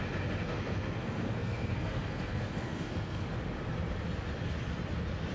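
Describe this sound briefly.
BNSF intermodal train's double-stacked container cars rolling past, a steady rumble of steel wheels on rail with a few sharp clicks.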